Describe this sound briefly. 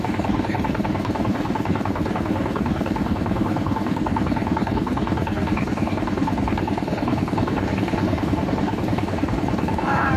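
Motorboat engine running steadily with a fast, even chugging beat.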